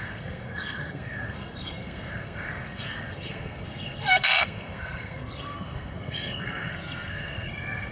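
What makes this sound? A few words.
parakeet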